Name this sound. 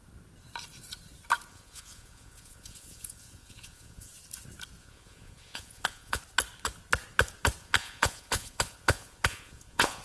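hatchet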